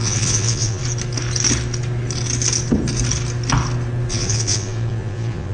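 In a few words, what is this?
poker chips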